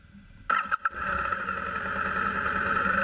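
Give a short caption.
A few sharp clicks and knocks.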